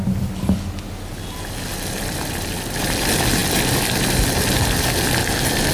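Two sharp knocks in quick succession, then a steady rushing noise that swells in over a second or so and holds.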